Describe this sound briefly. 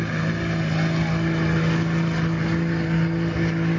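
Cummins turbo-diesel engine of a Dodge Ram pickup pulling a weight sled under full load.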